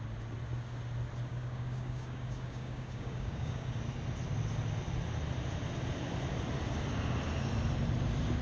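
Vehicle engine idling with a steady low hum, growing a little louder over the last few seconds.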